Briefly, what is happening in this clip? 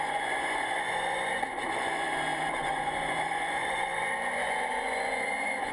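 Race car engine heard from inside the cockpit, revving up and dropping back again and again as the car is driven hard through the gears.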